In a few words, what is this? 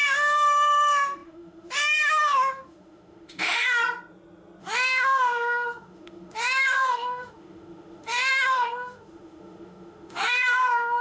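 cat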